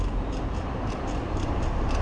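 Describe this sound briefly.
Wind rushing over the handlebar camera's microphone, with tyre and road noise from a mountain bike being ridden along a street.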